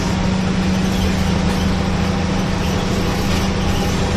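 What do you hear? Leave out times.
West JR route bus heard from inside its cabin while driving at a steady speed: a steady low engine hum over tyre and road noise on a wet road.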